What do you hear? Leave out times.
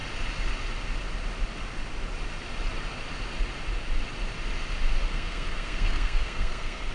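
Wind buffeting the microphone of a camera on a moving bicycle: a steady low rumble that comes and goes in gusts, over an even hiss.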